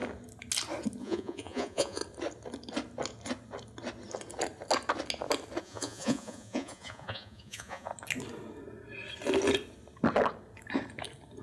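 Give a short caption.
Close-miked eating of a macaron: a few louder bites among wet, sticky chewing and mouth clicks.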